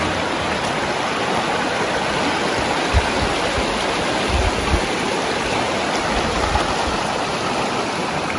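Shallow mountain creek running over rocks, a steady rush of water that grows a little quieter near the end.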